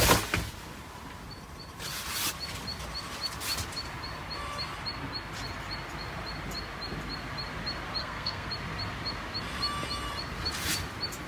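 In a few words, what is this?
chirping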